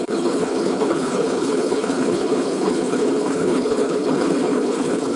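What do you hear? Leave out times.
Reddy Heater 55 kerosene forced-air torpedo heater running steadily, its motor-driven fan and air pump blowing through the lit burner with an even rushing noise. It is firing now that a replacement ignition module gives it spark.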